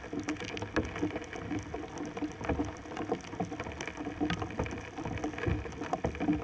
Soundscapes > Nature
Burning Bamboo Stalk
A recording of the internal vibrations of a bamboo stalk as it burns underneath a wood fire. Equipment: Metal Marshmellow Pro contact microphone.
burning, experimental, soundscape, bamboo, field-recording, ambience, nature